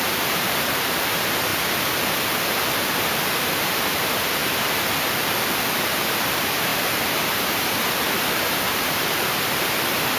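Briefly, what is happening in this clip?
Steady static hiss, even and unchanging throughout, with no distinct events, no rotor beat and no engine whine.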